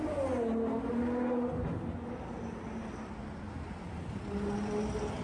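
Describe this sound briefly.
Road traffic: a motor vehicle passes close by.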